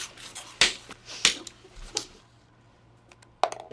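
A few sharp slaps and clicks in a small room, loudest about one second and one and a half seconds in, then a quick cluster of clicks near the end.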